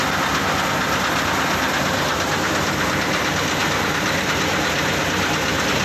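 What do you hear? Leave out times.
CLAAS Crop Tiger 30 Terra Trac combine harvester running steadily while its unloading auger discharges threshed paddy into a trailer; the engine and machinery give an even, unbroken drone.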